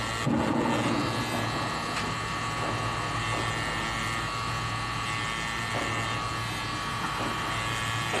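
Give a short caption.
Pen-style tattoo machine running with a steady electric hum as it inks skin.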